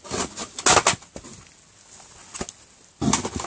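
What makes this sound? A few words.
packaging rustle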